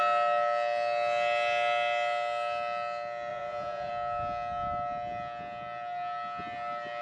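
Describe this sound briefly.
Federal Signal Thunderbolt 1000T rotating siren sounding the Full Alert signal: one steady, unwavering tone that swells and fades as the horn turns toward and away from the listener. Gusts of wind rumble on the microphone in between.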